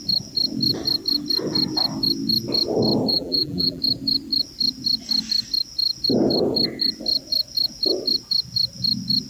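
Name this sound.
cricket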